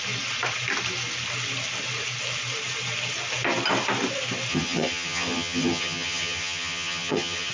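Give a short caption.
Pork cubes with onion and garlic frying in a nonstick frying pan: a steady sizzle.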